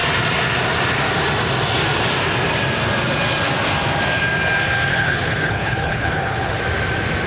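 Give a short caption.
Airbus A220-100's geared turbofan engines running on the runway.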